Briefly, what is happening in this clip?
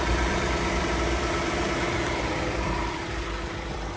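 Toyota Sienna minivan engine idling steadily.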